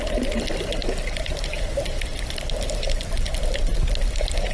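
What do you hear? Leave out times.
Underwater reef ambience heard by a submerged camera: a steady crackle of many small sharp clicks over a low rumble of moving water.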